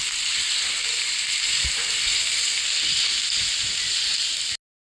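Crushed garlic sizzling in hot cooking oil in a nonstick pan as it is stirred with a spatula, a steady high hiss that is frying the garlic to light brown. The hiss cuts off suddenly near the end.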